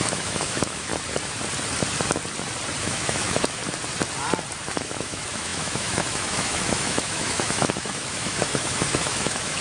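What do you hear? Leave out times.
Steady rain falling, with many sharp hits of individual drops scattered through it.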